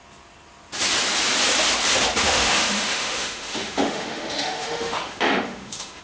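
A sudden loud hissing rush starts about half a second in and dies away over the next few seconds. A few sharp knocks and clatters come in as it fades.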